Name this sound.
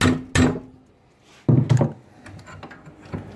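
hammer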